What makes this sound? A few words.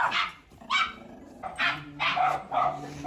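dog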